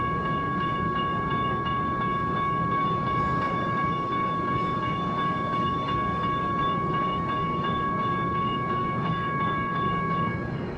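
Level-crossing signal bell ringing continuously in rapid strokes, its ringing stopping about ten and a half seconds in, over the low rumble of rail traffic.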